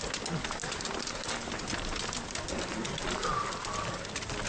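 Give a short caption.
Trekking-pole tips clicking on stony ground and footsteps of a crowd of trail runners hiking uphill, with background chatter among them.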